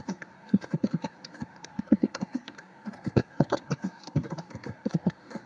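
Computer keyboard being typed on: quick, irregular key taps, several a second, as a few words are typed.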